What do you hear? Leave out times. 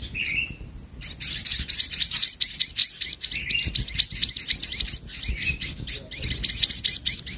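Munia nestlings begging in the nest as a parent feeds them.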